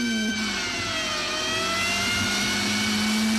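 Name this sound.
car engine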